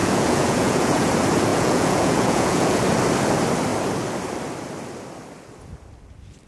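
Steady rushing noise that fades away between about three and a half and five and a half seconds in, leaving faint low thuds near the end.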